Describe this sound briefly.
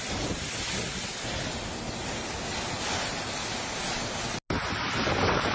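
Typhoon wind and heavy rain, gusting hard against the microphone.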